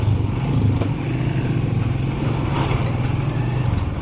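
Motorcycle engine running steadily at an even pace, a constant low hum with a rushing noise over it.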